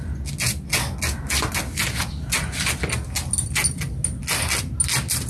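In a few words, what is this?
dog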